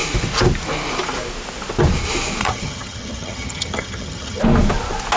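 Several dull knocks and thumps inside a small boat cabin, the loudest near the end.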